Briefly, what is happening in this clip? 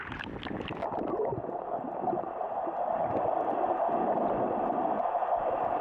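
Muffled underwater rushing noise picked up by a camera in a waterproof housing, steady and loud.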